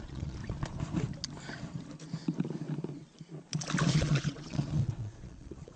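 Water sloshing and splashing against the side of a bass boat as a hooked bass is brought alongside to be landed by hand, with wind on the microphone and scattered small knocks. It grows suddenly louder about three and a half seconds in.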